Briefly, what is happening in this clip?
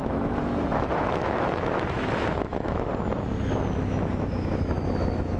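Can-Am Renegade 850 XXC quad's V-twin engine through a Yoshimura exhaust, running under way with its note rising and falling with the throttle.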